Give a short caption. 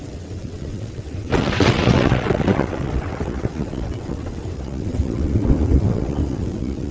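Thunderstorm: a low, continuous rumble of thunder over steady rain.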